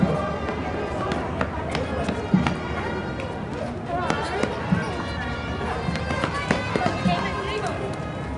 Anniversary of the Vision of Saint Pelagia.
People talking on the street while waiting for the litany of Saint Pelagia to approach. While it approaches and it goes by, we hear the band playing wind instruments and percussion and then we hear again people talking. Recorded with Zoom by the soundscape team of E.K.P.A. university for KINONO Tinos Art Gathering.